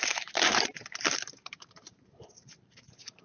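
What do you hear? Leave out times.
Foil wrapper of a baseball card pack being torn open and crinkled.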